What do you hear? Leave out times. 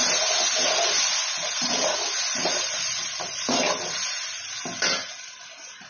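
Shallots, garlic and a ground paste frying in hot oil in a metal kadai, giving a steady sizzle.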